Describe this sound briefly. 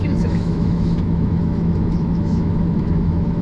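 Cabin noise of a Boeing 737-8 MAX taxiing: a steady low rumble of the idling CFM LEAP-1B engines and the airframe rolling on the taxiway.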